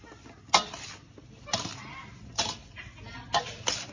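A metal spoon knocking against the bowl as sliced mango is tossed and mixed: five sharp knocks, about one a second, the last two close together near the end.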